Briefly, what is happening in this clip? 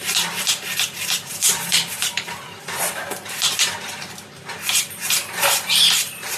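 Kitchen knife slicing a red onion on a bamboo chopping board.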